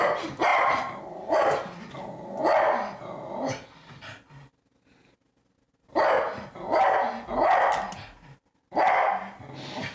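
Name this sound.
dog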